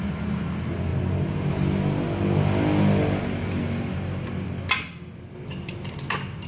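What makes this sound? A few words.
wrench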